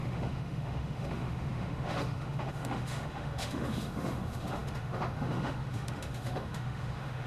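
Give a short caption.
Running noise of a limited express train heard from inside the passenger car: a steady low rumble with a stream of wheel clicks over the rails.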